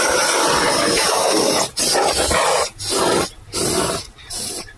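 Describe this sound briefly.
A can of expanding spray foam insulation dispensing through its nozzle into a cavity.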